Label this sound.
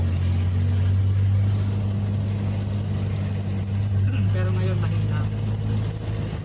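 truck engine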